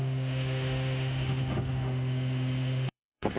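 Mercury outboard jet motor running steadily under way at a constant pitch. It cuts off abruptly near the end at an edit, and after a short gap a rough rush of water and wind takes over.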